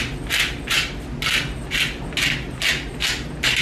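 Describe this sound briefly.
Hand-twisted seasoning grinder grinding salt and pepper into a pot of sauce.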